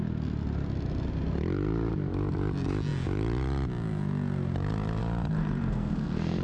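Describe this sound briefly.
Off-road vehicle engine riding a dirt trail, its pitch rising and falling again and again as the throttle opens and closes, with frequent knocks and rattles over rough ground.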